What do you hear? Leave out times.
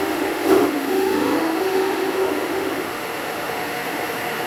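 Homemade belt-and-disc sander running on its one-third-horsepower electric motor, salvaged from an air curtain, with a strip of wood held against it: a steady motor hum under a broad abrasive hiss.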